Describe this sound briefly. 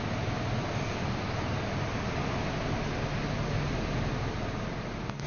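Steady outdoor rushing noise under a low, even engine-like hum of a vehicle.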